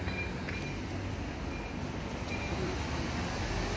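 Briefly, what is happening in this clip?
Linkker LM312 electric bus standing at a stop.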